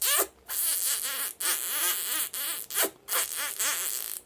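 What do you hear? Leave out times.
An African grey parrot and a woman kissing, her lips pressed to its beak: a quick run of short smacking kiss sounds mixed with squeaky, warbling chirps, one after another with brief gaps.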